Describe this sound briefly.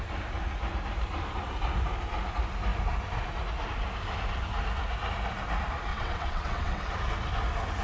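Narrow-gauge steam train.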